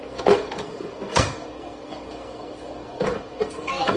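Hard plastic parts of a kitchen juicer clicking and knocking as they are handled and fitted together: two sharp knocks about half a second and one and a half seconds in, then a few lighter clicks near the end.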